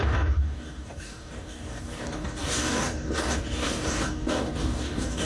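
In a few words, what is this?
wooden spoon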